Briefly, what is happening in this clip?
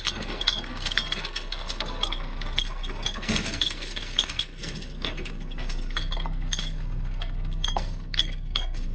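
Metal fittings and rigging of a Hobie Cat 16 catamaran rattling and clinking in many sharp clicks as the boat is hauled out on its trailer.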